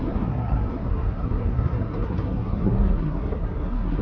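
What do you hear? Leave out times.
Downtown street traffic: a steady rumble of passing cars and vans.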